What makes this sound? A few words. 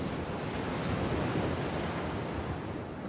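ocean waves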